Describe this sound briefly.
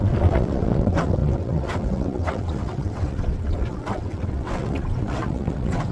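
Wind buffeting the microphone on a small boat out on choppy water, with a steady run of small waves slapping and splashing against the bow.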